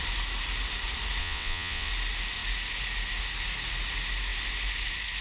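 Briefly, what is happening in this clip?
Racing kart engine running hard, heard from a camera mounted on the kart, with heavy wind rumble on the microphone.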